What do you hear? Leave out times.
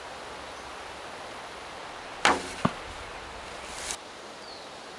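A hackberry Mollegabet self bow shooting.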